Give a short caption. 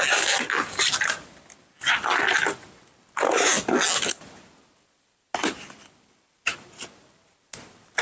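Disposable gloves being pulled onto the hands and worked over the fingers.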